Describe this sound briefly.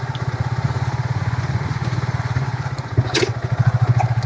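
Small motorcycle engine running steadily while riding along.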